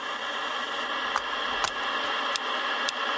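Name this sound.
television static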